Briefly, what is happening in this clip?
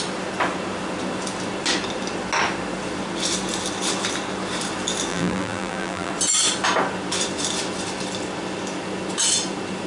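Irregular clinks and taps of glass and metal as a glass teapot's stainless steel infuser and a glass jar are handled, with a faint rustle of dried loose tea being tipped into the infuser.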